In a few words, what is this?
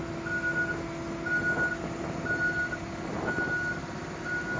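crane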